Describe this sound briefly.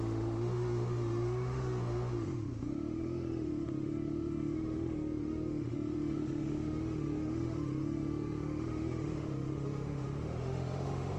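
MRF 140RC pit bike's four-stroke 140 cc single-cylinder engine running under load through mud, the revs rising and falling repeatedly as the throttle is opened and closed.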